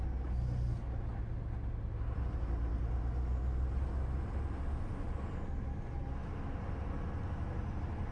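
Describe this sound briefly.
Tata 3118 truck's diesel engine running under way, heard from inside the cab as a steady low drone.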